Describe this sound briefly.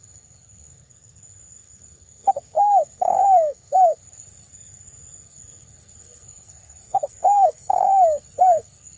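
Spotted dove (tekukur) cooing.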